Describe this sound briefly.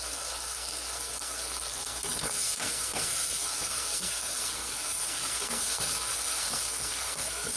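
Chopped onions and whole spices sizzling in hot oil and ghee in a pressure cooker, stirred with a metal slotted spoon.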